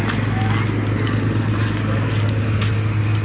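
A small engine drones steadily at one low pitch, with people talking in the street.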